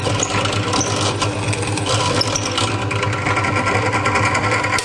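Drill press running steadily with a low motor hum while its bit bores into a wooden block.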